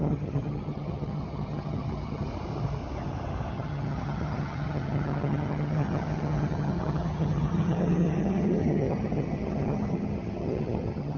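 Convoy of pickup trucks and box trucks driving past: steady engine and tyre rumble. A passing truck's engine drone grows and is loudest about seven and a half seconds in, then fades.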